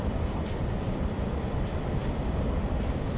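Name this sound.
freight train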